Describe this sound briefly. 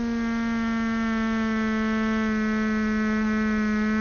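Electric motor and propeller of a HobbyKing Bixler RC plane, heard from its onboard camera, running with a steady whining hum.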